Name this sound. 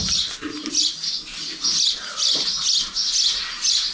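bird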